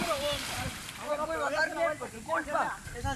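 Splash of a person jumping from a tree branch into the water, right at the start, followed by voices talking and calling out.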